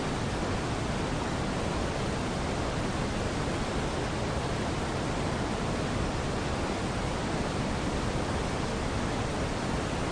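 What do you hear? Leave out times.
Waterfall in flood after days of heavy storm rain, roaring.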